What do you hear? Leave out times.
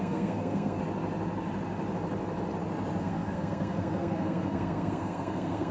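DoAll vertical bandsaw running steadily, its blade cutting down through a thick metal block: a constant motor hum with blade and cutting noise over it.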